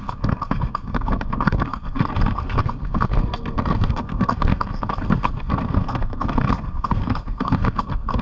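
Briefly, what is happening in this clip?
A pony's hooves clip-clopping in a continuous run of hoofbeats as she is ridden.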